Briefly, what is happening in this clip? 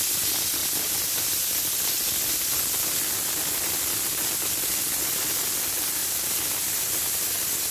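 Maize crushing machine running and grinding dry maize kernels into meal, a loud steady hiss over a low hum.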